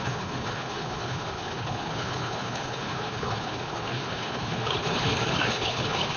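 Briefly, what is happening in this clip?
Hornby Dublo model trains running on metal track: a steady rumble of wheels on rail with electric motor hum.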